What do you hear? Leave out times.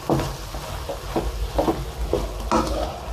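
Wooden spatula scraping and knocking against a wok while stir-frying shrimp and chicken liver, over a steady low sizzle. The strokes come at scattered intervals.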